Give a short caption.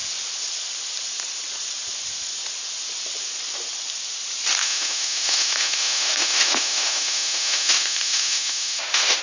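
Green bamboo tubes packed with beef ribs hissing and steaming as they cook on hot charcoal embers, with scattered crackles and pops.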